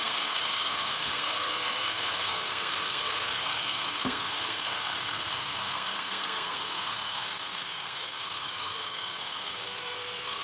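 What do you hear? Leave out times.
Vertical band saw running and cutting through a pine log, a steady hiss of the blade in the wood.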